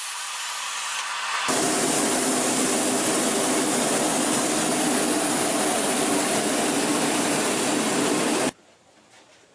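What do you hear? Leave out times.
Hypertherm Powermax 45 plasma torch on a CNC table cutting steel plate: a loud, steady hiss of the arc and air jet.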